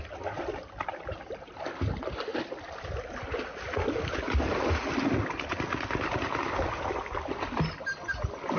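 Shallow creek water splashing and sloshing as two Cane Corso dogs wade and plunge through it, with irregular splashes that grow louder from about three and a half seconds in.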